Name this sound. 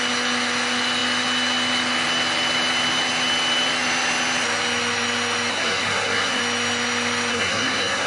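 blender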